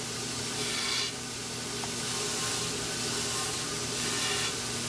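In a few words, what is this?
grinder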